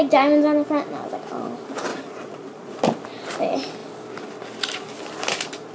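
A child's voice briefly in the first second, then scattered soft rustles and taps of a spiral notebook being handled and its cover opened to the lined pages.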